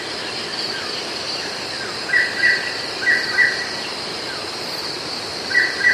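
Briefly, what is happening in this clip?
Tropical rainforest ambience: cicadas keep up a steady, high-pitched drone.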